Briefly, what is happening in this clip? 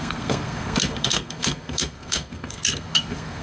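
Light metallic clicks and clinks from a screwdriver working the secondary jet out of an Aisan two-barrel carburetor and from the carburetor body being handled.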